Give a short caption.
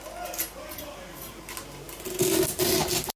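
Kitchen knife cutting the wet flesh off the base of a pineapple crown and scraping on a stainless steel plate.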